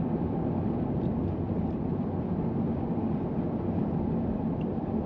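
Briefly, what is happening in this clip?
Steady road noise inside a moving minivan.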